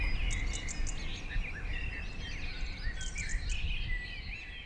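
Countryside ambience: many birds chirping and twittering, with short high insect-like chirps, over a steady low rumble.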